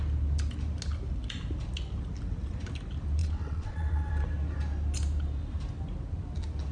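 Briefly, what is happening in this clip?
A person chewing and biting chewy stewed snake meat held in her hands, with many small irregular wet mouth clicks. A steady low hum runs underneath.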